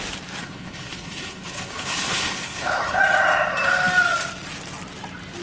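A rooster crows once, a single long call starting about two and a half seconds in, over the rustle of a plastic bag being pulled and handled.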